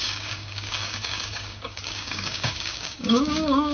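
Plastic snack-cake wrappers crinkling as individually wrapped cakes are unwrapped and handled. Near the end a voice hums a long, wavering note.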